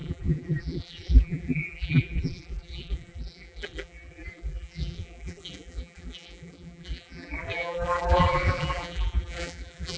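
One long, steady animal call lasting about a second and a half, near the end, over irregular low rumbling noise.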